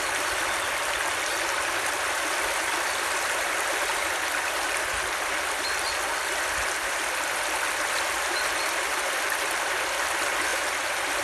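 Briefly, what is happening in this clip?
Shallow river water running across a ford and spilling over its edge in a small cascade: a steady rushing and trickling.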